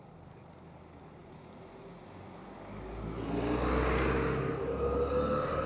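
A motor vehicle passing close by on the road, its sound building from about two and a half seconds in to its loudest past the middle, with a slowly rising tone near the end.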